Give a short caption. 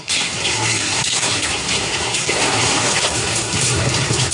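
Tap water running into a stainless-steel kitchen sink while dishes are washed by hand, with occasional clinks of steel spoons, plates and pots knocking together.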